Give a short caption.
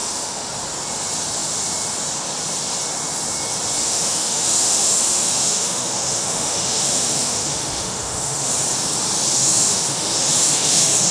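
Miniature steam locomotive hissing loudly as steam blasts from its open cylinder drain cocks while it moves off slowly.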